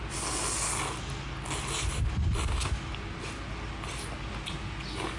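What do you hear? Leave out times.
A person slurping soupy rice noodles close to the microphone.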